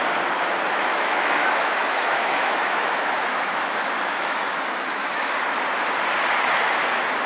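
Steady noise of busy multi-lane road traffic passing close by, mostly tyre hiss with engine noise mixed in, unbroken throughout.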